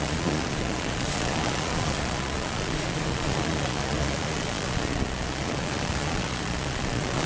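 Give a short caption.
Wind and rushing water on a sailboat heeled and sailing hard through choppy water, with spray coming over the bow. The noise is steady with occasional surges. A steady low hum runs underneath.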